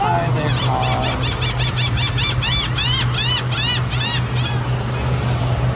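A bird calling in a rapid run of repeated honking notes, about four a second, that stops about three-quarters of the way through, over a steady low hum.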